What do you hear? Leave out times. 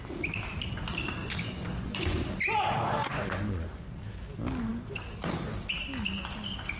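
Celluloid-plastic table tennis ball clicking off bats and table in a rally, sharp and quick.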